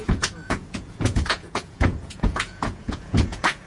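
A rhythm group's percussive beat: sharp hits and deep kick-like thumps at about two to three a second, in a steady groove.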